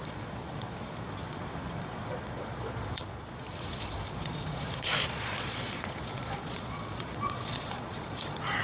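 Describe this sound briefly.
Hands handling a smouldering tinder bundle and split wooden feather sticks: rustling and scattered light clicks of wood being laid down.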